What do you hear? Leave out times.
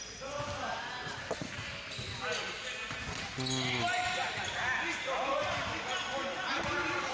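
Basketball being dribbled and bounced on a hardwood gym floor during play, under voices from players and onlookers.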